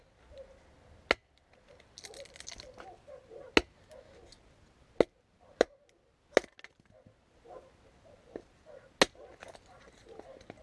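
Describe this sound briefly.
Restored camping hatchet chopping and splitting kindling on a wooden chopping stump.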